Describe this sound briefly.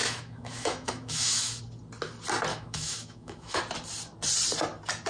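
A deck of tarot cards being shuffled by hand.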